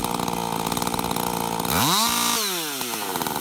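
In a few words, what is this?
chainsaw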